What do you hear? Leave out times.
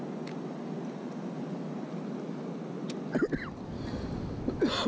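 Steady low rush of wind buffeting the microphone.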